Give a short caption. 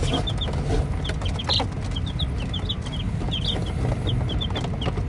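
A brood of newly hatched chicks peeping nonstop: many short, high chirps, each sliding down in pitch, overlapping in a busy chorus over a steady low rumble, with a few sharp clicks.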